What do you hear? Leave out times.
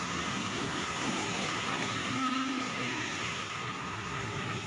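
Busy road traffic on wet asphalt: a steady hiss of tyres on the wet road with cars and motorcycles running past.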